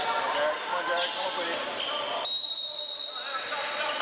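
Players' voices and shouting over shoes scuffing and a ball bouncing on a hardwood court, then a referee's whistle sounds one long, steady blast about two and a half seconds in, stopping play.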